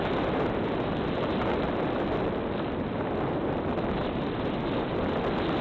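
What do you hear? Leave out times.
Loud, steady rush of air and flight noise on the microphone of a camera carried aloft by a small aircraft banking over hills.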